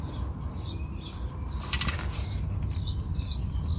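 A small ratchet gives a brief rattle of clicks about two seconds in as the oil sump drain plug is snugged up, the loudest sound here. Small birds chirp repeatedly and lightly in the background over a low outdoor rumble.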